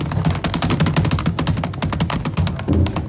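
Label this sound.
computer keyboard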